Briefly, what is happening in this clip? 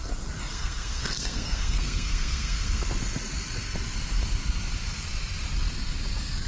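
Axial Capra RC rock crawler's electric motor and drivetrain running as it crawls along a dirt trail, over a steady low rumble.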